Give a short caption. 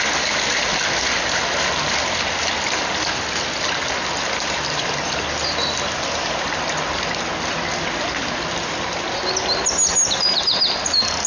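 Water splashing and trickling steadily down a water-play installation's stepped metal basins, with a couple of louder splashes.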